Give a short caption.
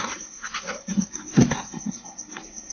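A steady, finely pulsing high trill, typical of a cricket, runs throughout. Over it come scattered clicks and rustles of hands handling a small DC motor and twisting its wires onto battery leads.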